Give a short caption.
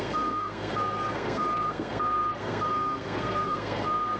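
A vehicle's reversing alarm beeping at one pitch in a rapid, even train over the steady hum of heavy diesel engines.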